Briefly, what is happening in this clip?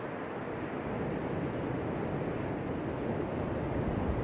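Ocean surf breaking on a sandy beach.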